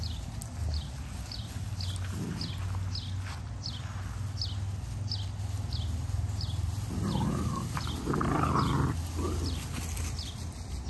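XL pit bull puppies play-fighting, with a loud burst of growling and scuffling about seven seconds in. A steady low hum and a high chirp repeating about twice a second run underneath.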